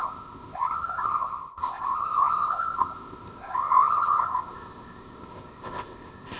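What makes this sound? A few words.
bird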